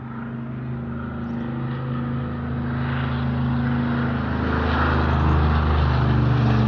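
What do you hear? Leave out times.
Douglas DC-4 Skymaster's four radial piston engines droning as the aircraft flies over.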